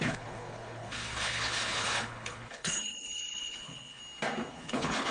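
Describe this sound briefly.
Toaster oven being handled.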